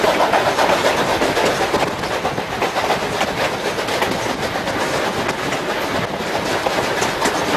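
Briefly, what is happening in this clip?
Narrow-gauge train coaches running along the track: a steady rush of running noise with frequent clicks of the wheels over the rail joints.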